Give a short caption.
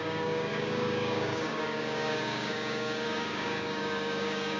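Small engine driving a grass chopper, running steadily at high speed.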